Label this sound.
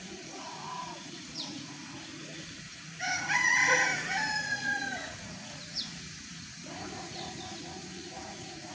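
rooster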